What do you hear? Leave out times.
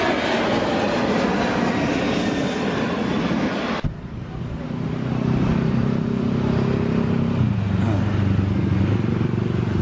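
Boeing 737-800 jet engines at takeoff power as the airliner climbs away, the engine whine falling in pitch.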